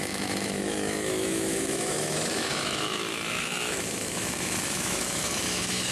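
Several Yamaha RX King 132 cc single-cylinder two-stroke motorcycles revving as they ride past one after another.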